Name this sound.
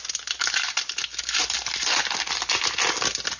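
booster pack wrapper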